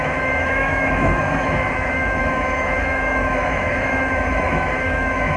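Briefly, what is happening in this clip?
Electric hand mixer running at a steady speed, its beaters whirring through wet cookie batter; an even motor whine that holds one pitch throughout.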